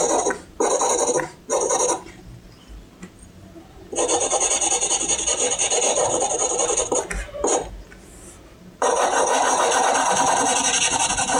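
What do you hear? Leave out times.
Pencil shading on paper.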